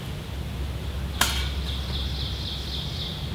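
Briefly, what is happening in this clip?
Woodland ambience.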